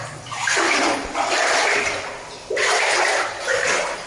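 Water splashing and sloshing in three surges about a second apart, stirred up by someone moving through a flooded mine level.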